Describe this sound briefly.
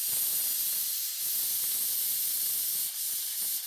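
Stovetop pressure cooker with a weight valve reaching pressure: steam hisses and sputters in rapid pulses under the weight, growing louder.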